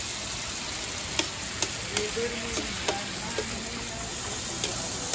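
Mutton liver sizzling in oil on a large flat tawa, with a metal spatula scraping and clacking against the griddle every second or so as the liver is stirred.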